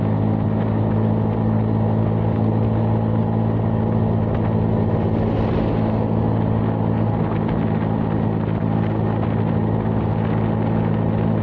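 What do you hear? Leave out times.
A vehicle's engine and road noise, heard from inside while driving.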